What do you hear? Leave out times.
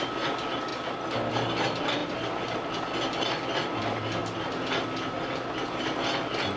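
Old noodle-making machine running, its rollers pressing dough into sheets, with a steady rapid mechanical clatter and a constant high whine.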